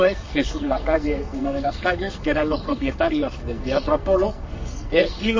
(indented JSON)
{
  "title": "Adelfas, Madrid, Madrid, Spain - Pacífico Puente Abierto - Transecto - 02 - Calle Seco",
  "date": "2016-04-07 18:50:00",
  "description": "Pacífico Puente Abierto - Transecto - Calle Seco",
  "latitude": "40.40",
  "longitude": "-3.67",
  "altitude": "607",
  "timezone": "Europe/Madrid"
}